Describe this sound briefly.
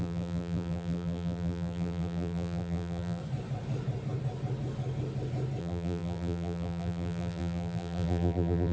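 Engine of a 1955 Chevy panel truck running at low speed on open headers, with a rapid, even exhaust pulse, as the truck is backed into a garage.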